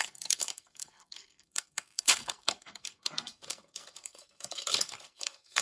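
Foil wrapper of a Pokémon Shining Fates booster pack being torn open and crinkled by hand: a run of irregular sharp crackles and rustles.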